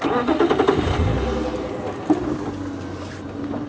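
Mahindra safari vehicle's engine starting just after the sound begins, then running as the vehicle moves off, its hum slowly easing.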